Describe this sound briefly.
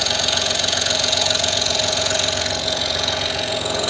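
Scroll saw running, its reciprocating blade cutting an inside cut through a thin wooden workpiece fed slowly along a drawn line.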